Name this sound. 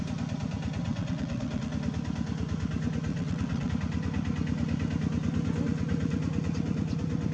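engine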